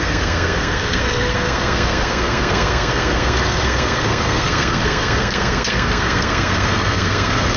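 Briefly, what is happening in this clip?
Car driving, heard from inside the cabin.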